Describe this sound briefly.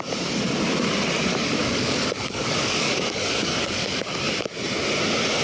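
Heavy pouring rain: a steady, dense hiss with many sharp ticks of drops striking close by.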